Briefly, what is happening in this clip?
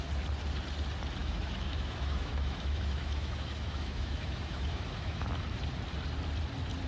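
Garden fountain splashing steadily, a constant rain-like patter of water, with a low rumble underneath and a few faint clicks.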